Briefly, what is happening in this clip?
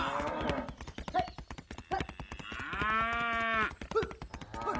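Cattle mooing, about four long drawn-out calls one after another, over a quick clatter of clicks.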